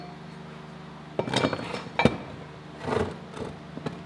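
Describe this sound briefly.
Square steel tubing knocking and clanking on a steel workbench as the pieces are laid out.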